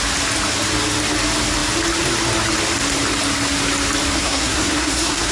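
Steady rush of flowing water from the sacred spring and waterfall, an even hiss with no breaks.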